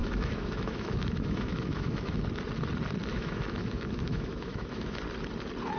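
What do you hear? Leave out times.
Wind rushing over the microphone of a camera moving at riding speed: a steady low rumble.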